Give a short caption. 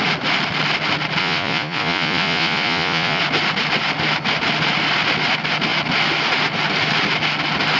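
Suzuki DF90 four-stroke outboard running steadily with the boat under way, a constant engine drone under the rush of wind buffeting the microphone and water along the hull.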